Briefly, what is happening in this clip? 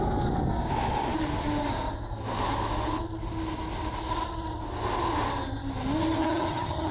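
Small home-built quadcopter's electric motors and propellers whining in flight, the pitch wavering up and down as the throttle is adjusted.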